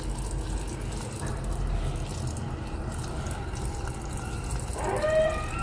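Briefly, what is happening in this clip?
Sugar syrup simmering in a small stainless steel pot on a gas burner, a faint steady bubbling; it is being boiled down toward the thread stage.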